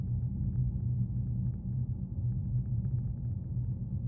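Car interior noise while driving at a steady speed: a steady low rumble of engine and tyres on the road, with faint light ticks above it.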